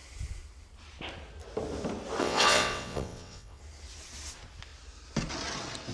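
A thin hardboard cabinet back panel being handled: a loud flexing clatter about two seconds in, a few lighter knocks, then a scraping slide near the end as the panel is laid onto the cabinet's edges.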